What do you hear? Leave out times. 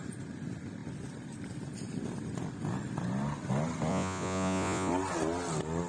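Trials motorcycle engine running and being blipped.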